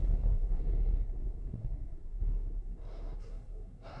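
A deep, low rumble with a steady hum above it, slowly fading, with two short breathy gasps about three seconds in and at the very end.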